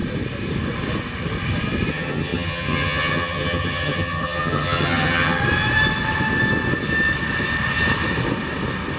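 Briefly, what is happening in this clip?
Airbus A320neo's Pratt & Whitney PW1100G geared turbofans spooling up to takeoff thrust for the takeoff roll.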